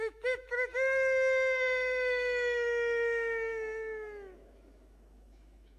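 A rooster crowing once: three quick short notes, then one long held note that sinks slightly in pitch and fades out.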